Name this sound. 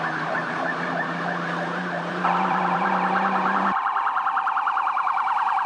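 siren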